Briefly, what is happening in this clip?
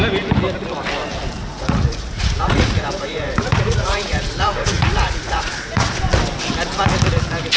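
Basketball bouncing on a hard court.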